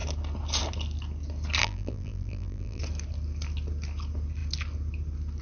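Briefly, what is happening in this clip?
Close-miked chewing and crunching of fried tilapia with rice, eaten by hand, with irregular sharp wet mouth clicks.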